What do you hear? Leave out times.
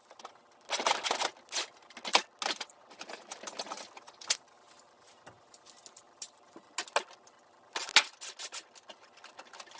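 Hand tools on metal: irregular bursts of clicking and clinking as the wiper motor's mounting screws under the cowl are worked loose and taken out.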